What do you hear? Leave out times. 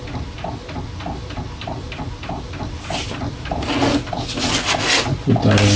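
Epson Stylus Photo P50 inkjet printer starting a photo print.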